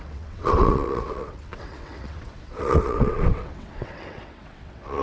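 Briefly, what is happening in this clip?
A runner breathing hard.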